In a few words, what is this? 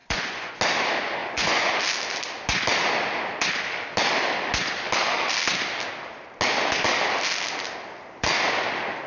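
firework cake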